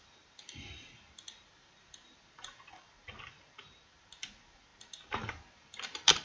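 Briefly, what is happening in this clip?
Scattered clicks of a computer mouse and keyboard keys, irregular and spaced out.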